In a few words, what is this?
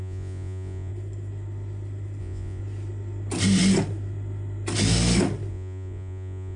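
sewing machine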